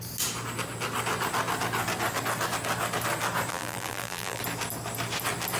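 A handheld torch clicks on and its flame hisses steadily, with a fast flicker, while it is swept over the wet paint.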